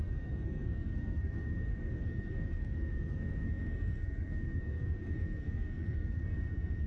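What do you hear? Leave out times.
Airbus A330-300 jet engines at takeoff thrust, heard from inside the cabin beside the wing: a steady loud roar with a high whine over heavy runway rumble.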